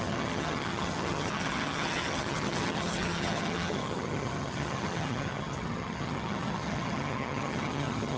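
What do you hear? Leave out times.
Street traffic: a steady hum of road noise.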